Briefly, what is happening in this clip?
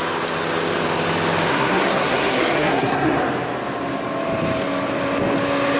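Tractors and cars passing close on a road, engines and tyres loud.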